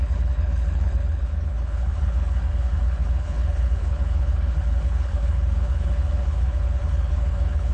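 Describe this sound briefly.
A Jeep rock crawler's 500-horsepower LS V8 running steadily at low revs while crawling over slickrock, heard from inside the cab: a constant low rumble with a steady whine above it and no revving.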